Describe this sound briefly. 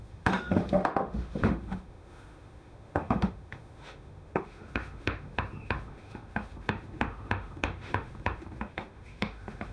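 A sharpening stone rubbed by hand along the steel bevel of a hewing hatchet.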